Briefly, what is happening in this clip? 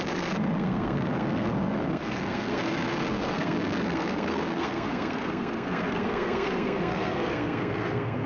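Chengdu J-20 stealth fighter flying a display pass, its domestically built jet engines making loud, steady jet noise with a rough, rumbling edge.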